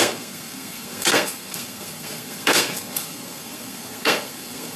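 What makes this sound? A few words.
brush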